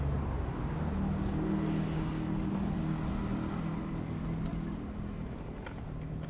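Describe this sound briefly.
Road traffic.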